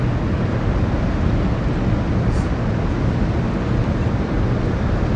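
Steady low rumble and hiss of wind blowing across the microphone.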